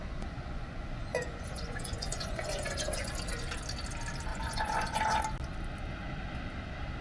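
Water poured from a metal sierra cup into a kettle, splashing and trickling for a few seconds before stopping, with a single sharp metallic clink about a second in.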